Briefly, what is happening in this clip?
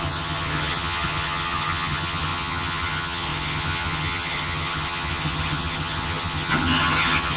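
Oil sizzling steadily as gram-flour-coated kadala deep-fries in a kadai.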